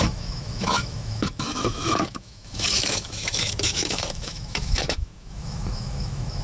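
Irregular knocks, clicks and scrapes of loose old truck parts being handled and moved by hand, ending about five seconds in, with crickets chirping steadily in the background.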